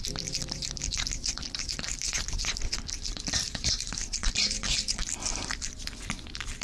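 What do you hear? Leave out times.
Cat licking a squeeze-tube cat treat right at a binaural microphone: a fast, continuous stream of wet licking and smacking clicks.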